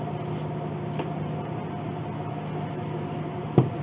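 A steady mechanical hum, like a fan or motor running. Near the end come two light, sharp knocks.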